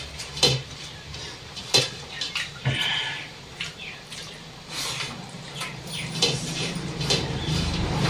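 Eating sounds: fingers working rice and chicken on steel plates, with chewing and sharp lip-smacking clicks every second or so. A low rumble builds near the end.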